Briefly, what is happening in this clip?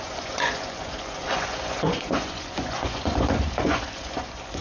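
A spoon stirring a meat, potato and carrot pie filling in a pot as a flour-and-water thickener is worked in, with irregular knocks and scrapes of the spoon against the pot over a faint simmer.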